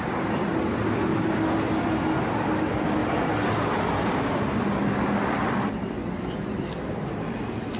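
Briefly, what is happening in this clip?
Traffic noise from a passing motor vehicle: a steady rushing sound that swells.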